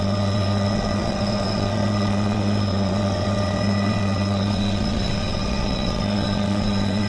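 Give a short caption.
Helicopter running steadily, heard from inside the cockpit: a constant drone with a strong low hum.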